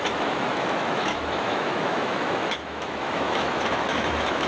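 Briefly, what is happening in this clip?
Steady rush of river water running over rocks in rapids.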